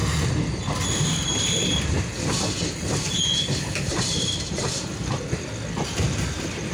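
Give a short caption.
Passenger coaches of the 15131 Gorakhpur–Varanasi Express rolling past as the train pulls out of the station. There is a steady rumble, clicks of the wheels over the rail joints, and a few brief high squeals.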